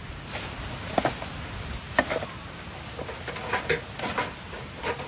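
Plastic bags crinkling and rustling as they are handled, in a run of short crackles with the loudest near the end.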